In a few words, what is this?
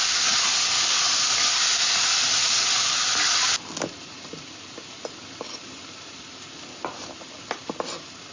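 frying and chopping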